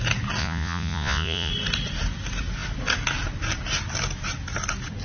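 Scissors cutting through a sheet of stiff green paper: a steady run of short snips, about three or four a second.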